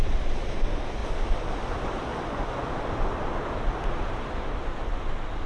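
Ocean surf breaking and washing in a steady rushing hiss, with wind gusting on the microphone in a low rumble. The wash of the surf swells a couple of seconds in.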